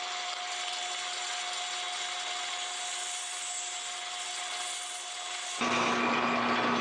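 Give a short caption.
Metal lathe running a power-fed facing cut across a naval brass gear blank: a steady motor hum with a faint cutting hiss.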